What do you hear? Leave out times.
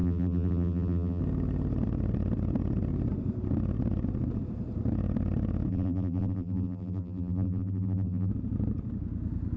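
Triumph Scrambler 1200 XC's parallel-twin engine running under way.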